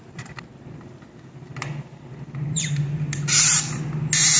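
Handling noise while a jumper wire is fitted to a timer: a few faint clicks, then two loud scratchy rustles near the end, a hand brushing close to the microphone.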